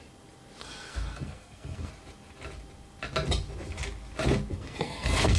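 Hands putting a bundle of cigars back into a wooden cigar box and handling the box: soft rustling, then a few wooden knocks and taps over the second half, the loudest a dull thud near the end.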